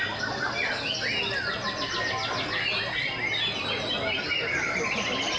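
White-rumped shamas (murai batu) singing, several caged birds at once: many overlapping, fast-changing whistled phrases with rapid trills.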